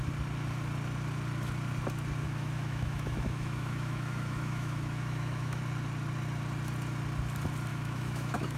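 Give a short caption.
Polaris Sportsman 570 ATV's single-cylinder engine running at a steady low speed on a dirt trail, its pitch barely changing, with occasional brief clicks and knocks.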